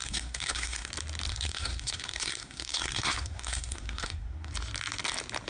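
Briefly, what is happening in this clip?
A baseball card pack wrapper being torn open and crumpled by hand.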